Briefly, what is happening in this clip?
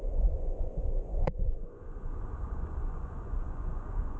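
Muffled, steady low rumble of stream water heard through a camera held underwater.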